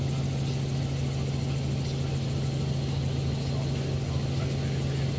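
Helicopter in flight heard from inside the cabin: a loud, steady engine and rotor drone with a strong low hum.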